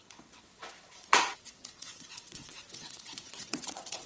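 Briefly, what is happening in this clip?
A chihuahua and a capuchin monkey rough-playing: scattered short dog vocalizations amid scuffles and bumps on a wooden floor.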